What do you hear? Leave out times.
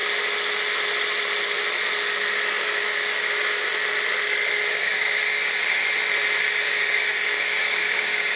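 Small hand blender fitted with a mini chopper bowl, running steadily and loud as it purees a thick parsley and walnut pesto. Its motor holds one steady whine with no change in speed.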